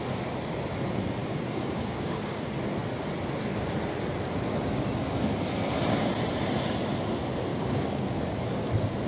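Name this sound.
ocean waves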